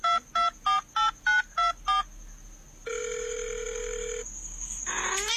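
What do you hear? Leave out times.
Telephone keypad tones dialing a number.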